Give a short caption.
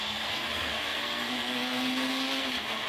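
Peugeot 106 A6 rally car's engine heard from inside the cabin, accelerating in third gear with its pitch rising.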